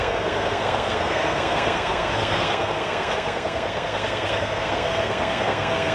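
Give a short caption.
Freight train's autorack cars rolling past at speed: a steady rolling rumble with a faint steady whine and a few light wheel clacks.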